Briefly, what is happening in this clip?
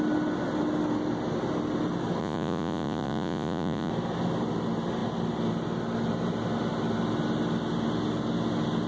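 John Deere 4430 tractor's turbocharged six-cylinder diesel running steadily under load, heard from inside the cab, while its PTO drives a forage harvester chopping corn.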